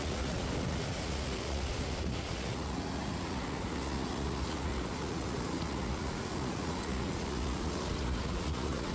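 Waterfall rushing steadily, an even roar of falling water with a few faint knocks.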